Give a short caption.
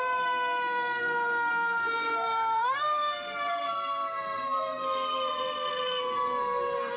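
Fire truck mechanical siren, spun up sharply several times and left to coast slowly down in pitch between each wind-up.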